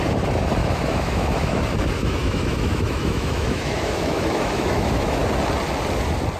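Wind buffeting the microphone over the wash of waves breaking on a rocky shore, fading out near the end.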